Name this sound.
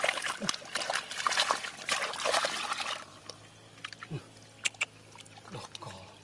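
water splashing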